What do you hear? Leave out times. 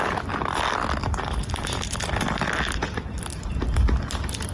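White Nike Air Force 1 Mid sneakers stepping on and grinding mashed bananas on concrete: uneven squishing and scuffing of the rubber soles on fruit and pavement.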